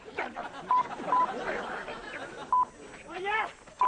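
Short censor bleeps, single steady beeps near 1 kHz, sounding four times at uneven intervals over shouted, angry speech.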